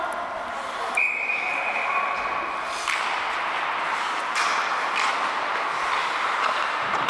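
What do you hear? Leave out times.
Ice hockey rink during play: scattered sharp clacks and knocks of sticks, puck and boards, over arena noise and distant voices.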